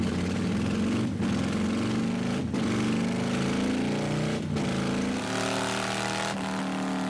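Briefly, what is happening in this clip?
Harley-Davidson Milwaukee-Eight 114 V-twin, fitted with a 002 cam and a Dr. Jekyll & Mr. Hyde slash-cut variable exhaust, running and being revved. The engine note holds steady.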